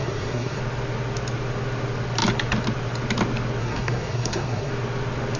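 Scattered sharp clicks of a computer mouse and keyboard as mesh edges are selected one by one, with a quicker run of clicks about two and a half seconds in. A steady low hum lies underneath.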